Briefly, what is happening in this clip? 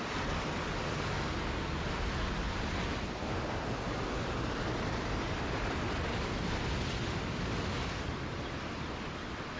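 Ocean surf breaking on a lava-rock shoreline.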